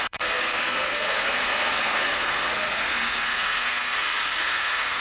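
Steam roller blowing off steam: a steady, loud hiss, broken for an instant by a dropout near the start.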